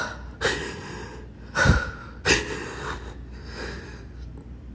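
Heavy, uneven breathing: about six short, loud breaths and sniffs in a few seconds, the strongest about two seconds in.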